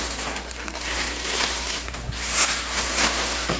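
Packing material crinkling and rustling in irregular bursts as a large plaque is lifted out of its shipping box.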